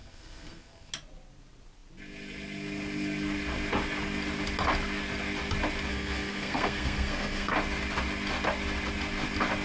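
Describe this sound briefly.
Privileg Classic 30612 front-loading washing machine during its 30 °C cotton wash: a click.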